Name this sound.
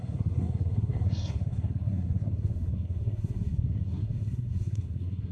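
motorcycle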